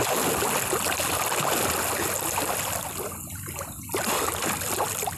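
Lake water splashing and swishing from a man's swimming strokes, rising and falling in uneven swells.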